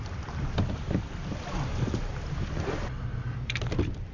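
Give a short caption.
Wind buffeting the microphone, with scattered knocks and clicks of gear being handled on a plastic fishing kayak, including the Hobie MirageDrive pedal unit and its coiled leash.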